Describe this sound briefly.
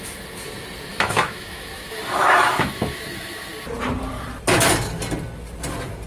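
A metal baking pan being handled and set into a countertop electric oven.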